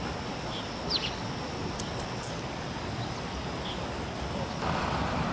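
Steady outdoor background noise with a bird's short, falling call about half a second in and a few faint ticks about one and a half seconds in; the noise gets louder about four and a half seconds in.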